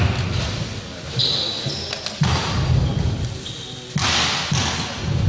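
A basketball bounced a few times on a sports hall floor, a free-throw shooter's dribbles at the line before the shot: short, soft thumps, the clearest in the second half.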